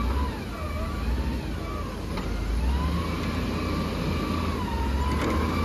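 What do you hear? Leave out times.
Heavy diesel truck and loader engines running with a steady low drone.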